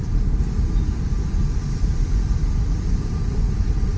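Outdoor background noise: a low, unsteady rumble with a faint hiss above it.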